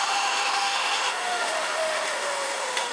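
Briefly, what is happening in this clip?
Bench-top combination belt and disc sander running, sanding a small wooden lure body.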